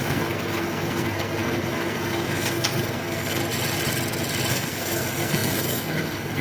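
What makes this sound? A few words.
wood lathe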